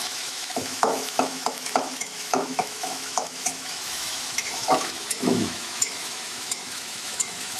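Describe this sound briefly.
Food frying in hot oil in a pan: a steady sizzle.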